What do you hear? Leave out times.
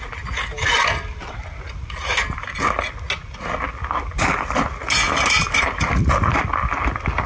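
Boots shuffling on gravel and a steel crucible-lifting shank scraping and clanking as it is let go and laid down beside a crucible of molten bronze.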